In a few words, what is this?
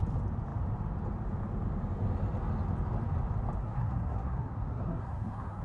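car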